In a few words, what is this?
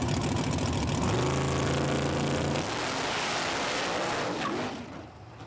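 race car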